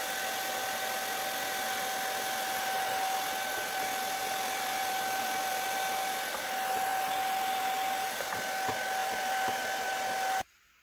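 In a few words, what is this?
hair dryer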